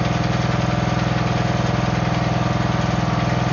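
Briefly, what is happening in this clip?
Kohler engine of a Toro LX460 lawn tractor running steadily at idle.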